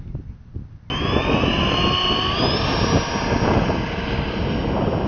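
Small RC jet's electric ducted fan starting abruptly about half a second in, then whining and rising steadily in pitch as it throttles up for a takeoff roll.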